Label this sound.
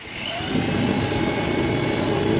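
electric drill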